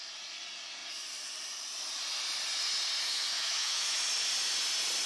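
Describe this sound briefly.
Steam locomotive 70000 Britannia, a BR Standard Class 7 Pacific, standing and venting steam with a loud continuous hiss.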